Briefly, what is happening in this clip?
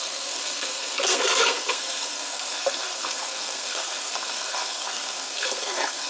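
Tap water running steadily into a stainless-steel kitchen sink during hand dishwashing.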